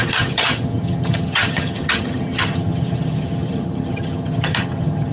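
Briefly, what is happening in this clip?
Bubble wrap popping as a plastic tube is rolled over the sheet by hand.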